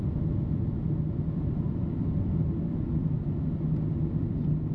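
Steady low rumble of a Boeing 767-300 airliner in flight, engine and airflow noise heard from inside the passenger cabin on the approach, with a steady low hum running through it.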